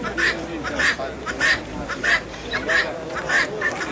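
Domestic fowl calling over and over in a steady rhythm, about one and a half short nasal calls a second, with people's voices murmuring underneath.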